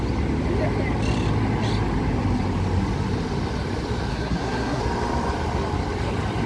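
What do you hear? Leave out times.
Street traffic with a city bus's engine running close by.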